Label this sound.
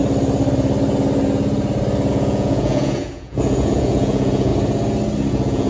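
engine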